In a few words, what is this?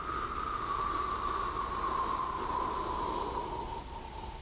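breath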